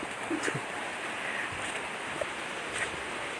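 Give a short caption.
River water flowing, a steady hiss, with a few scattered sharp clicks.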